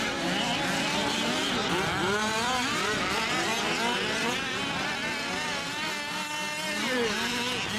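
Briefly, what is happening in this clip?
Several 1/5-scale RC off-road trucks' small two-stroke gasoline engines racing together. Their overlapping pitches rise and fall constantly as they rev up and back off the throttle.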